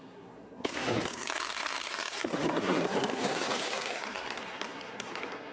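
Pyroland Pech & Schwefel firework with salute and crackling stars going off: a sudden loud rush about half a second in, a sharp bang about two seconds in, then dense crackling that slowly fades away.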